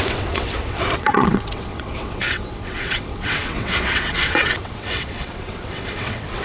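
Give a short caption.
Soft handling sounds of bread dough being kneaded on a floured wooden board and lifted into a bamboo bowl, scattered light taps and rubs.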